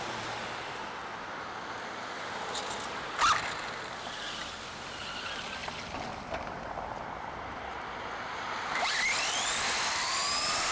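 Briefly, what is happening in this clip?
Radio-controlled car's motor and drivetrain, heard through a camera mounted on the car.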